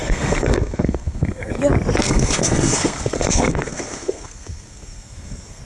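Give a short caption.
A person slipping and falling on loose rip-rap rocks at the water's edge.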